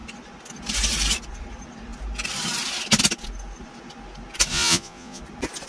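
Cordless drill-driver running in several short, faint bursts, driving Tapcon concrete screws through a steel mounting plate into masonry.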